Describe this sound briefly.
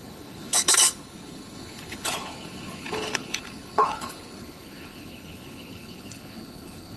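Metal utensil clinking and tapping against a stainless steel cook pot.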